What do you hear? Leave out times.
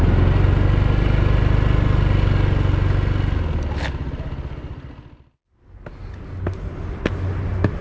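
Honda PCX scooter's single-cylinder engine running under way with a light falling whine from the drive.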